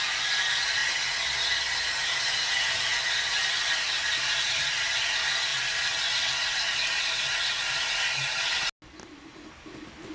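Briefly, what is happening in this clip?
Steam feedwater injector on a boiler running, forcing water into the boiler: a steady, loud rushing hiss with a rattling edge.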